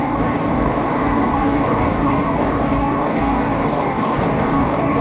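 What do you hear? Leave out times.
Homemade rail speeder under way on the track, its small engine running steadily at an even pitch.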